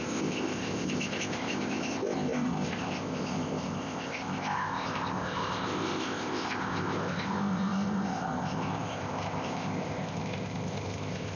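A small motor running steadily with an even, low hum, with a couple of brief louder sounds about two seconds in.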